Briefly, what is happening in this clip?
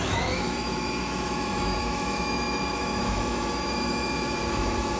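Haas ST-20 CNC lathe spindle spinning up.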